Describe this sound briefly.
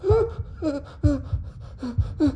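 A man sobbing and gasping in pain: short, broken whimpering cries that fall in pitch.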